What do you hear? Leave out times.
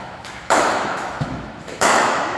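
Cricket bat striking the ball in indoor nets.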